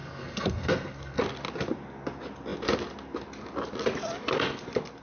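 Cardboard toy box and its plastic packaging being pried and torn open by hand: irregular crinkling with sharp snaps and clicks, the loudest a little under a second in, at about one and a half seconds, and around four and a half seconds.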